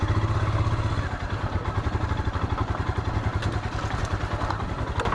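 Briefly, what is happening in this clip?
Royal Enfield Himalayan's single-cylinder engine running and being revved as the heavy motorcycle is driven through deep mud, swelling louder a couple of times mid-way.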